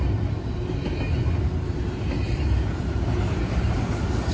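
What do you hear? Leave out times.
CSX double-stack intermodal freight train's well cars rolling past: a steady heavy rumble with a rhythmic clickety-clack of wheels over rail joints.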